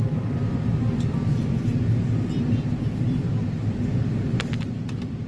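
Steady low rumble of an Airbus A330-300 cabin in descent, the Rolls-Royce Trent 772B engines and airflow heard from inside the cabin. A few faint clicks come about four and a half seconds in.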